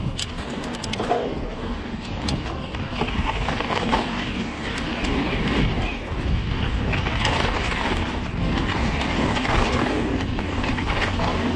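Rocky Mountain Slayer mountain bike riding down a rough trail, heard through a GoPro action camera's microphone: steady wind rumble on the microphone and tyre noise on the ground, with many sharp rattles and knocks from the bike throughout.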